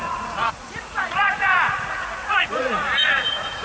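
Men's voices shouting short calls on a football pitch, several in a row.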